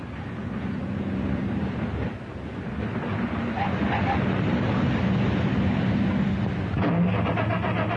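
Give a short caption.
A late-1930s sedan's engine running along a road.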